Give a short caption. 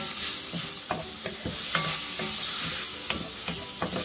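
Diced vegetables sizzling in a hot skillet while a wooden spoon stirs and scrapes through them, in a run of short, irregular strokes against the pan.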